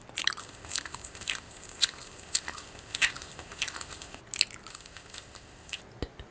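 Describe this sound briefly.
Close-up ASMR mouth sounds right at the microphone: a dense, irregular run of wet lip smacks and tongue clicks, like mimed eating and chewing.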